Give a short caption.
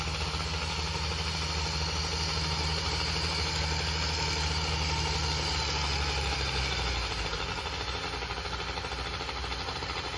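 Engines of rice-harvesting machines, a Yanmar combine harvester and a machine hauling rice sacks, running steadily with a low engine note.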